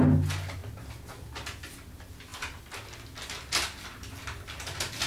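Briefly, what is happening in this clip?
A person moving about and handling things.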